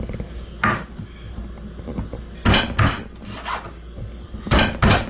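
Kitchen knife chopping raw chicken necks on a wooden cutting board: five sharp knocks of the blade on the wood, one about half a second in, then two quick pairs.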